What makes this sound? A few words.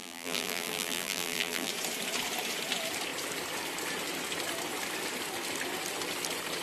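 stream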